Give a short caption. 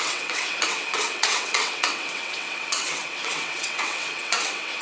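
Metal spatulas scraping and tapping on the frozen steel plate of a rolled-ice-cream pan as the ice-cream base is spread and worked thin.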